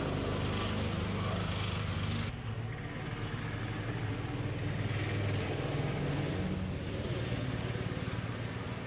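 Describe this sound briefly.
An engine running, its pitch shifting now and then, with scattered light clicks and scrapes from a knife scaling fish and scissors trimming fins.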